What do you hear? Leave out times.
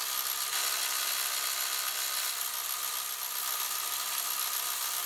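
Powered belt sander running steadily while a brass hammer head is held against its abrasive belt, a continuous motor whine with the hiss of the belt grinding the metal. The texture shifts a little now and then as the head is pressed and turned, cleaning the tarnish off the brass.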